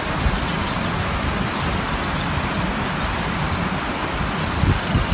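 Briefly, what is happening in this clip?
Wind gusting over the microphone as a low, uneven rumble.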